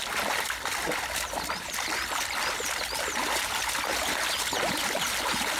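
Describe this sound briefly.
A Rottweiler pawing and digging in a muddy puddle: irregular splashing, sloshing and wet slaps of water and mud.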